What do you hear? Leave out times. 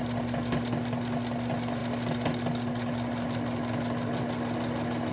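Electric domestic sewing machine stitching a quilt seam at a steady speed.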